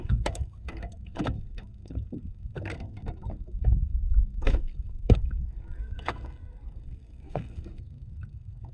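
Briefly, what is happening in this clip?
Small waves lapping and slapping against a bass boat's hull in many short, sharp slaps, over a steady low rumble of wind on the microphone.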